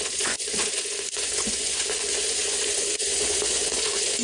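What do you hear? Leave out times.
Broccoli florets sizzling in hot olive oil in an Instant Pot's stainless steel inner pot on sauté mode, with a silicone spatula stirring and scraping them against the pot.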